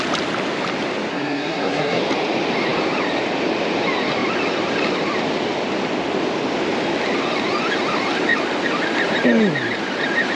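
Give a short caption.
Surf washing on a sandy beach, with a spinning reel being cranked to retrieve line.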